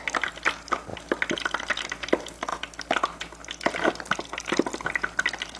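Oil in a small deep fryer crackling and popping as pieces of fugu karaage fry, a fast, irregular patter of little pops.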